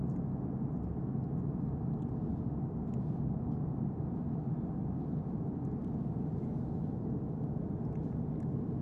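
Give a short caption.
Steady low drone of a jet airliner's cabin in flight, engine and airflow noise. A few faint light clicks sit on top.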